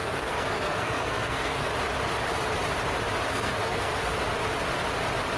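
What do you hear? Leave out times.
Steady rush of a muddy river running high over shallow rocky rapids.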